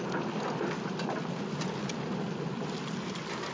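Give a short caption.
Aftermath of an explosion: rain and falling debris pattering down, with scattered sharp crackles over a steady hiss that slowly dies away.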